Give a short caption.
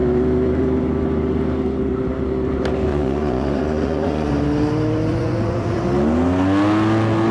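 Sport motorcycle engine on the move, its pitch climbing and dropping several times as the rider works the throttle and shifts gears, over a steady rush of wind noise.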